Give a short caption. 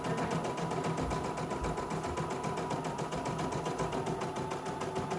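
CNY E900 portable embroidery machine stitching.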